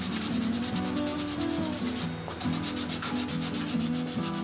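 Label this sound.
sanding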